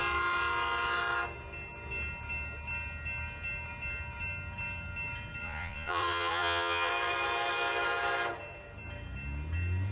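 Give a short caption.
NCTD Coaster commuter train sounding its horn as it approaches.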